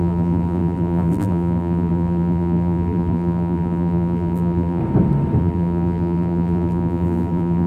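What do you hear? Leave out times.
Airbus A319 jet engines heard from inside the cabin while taxiing.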